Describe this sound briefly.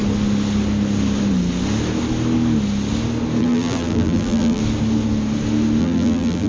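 Jet ski engine running at speed over a rush of wind and water.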